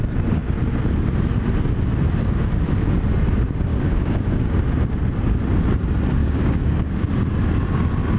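Yamaha Tracer 700's 689 cc parallel-twin engine running steadily under light load at a cruise of around 50 mph, mixed with wind rush, heard through a helmet camera. The fuelling is smooth, with no stumble.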